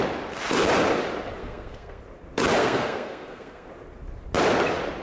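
A 20-shot Brocade Rain firework cake with 30 mm shells firing four loud bangs. The first two come close together, then two more follow about two seconds apart, each dying away over about a second.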